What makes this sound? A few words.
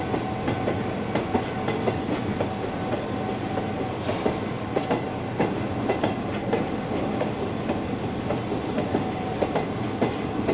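freight train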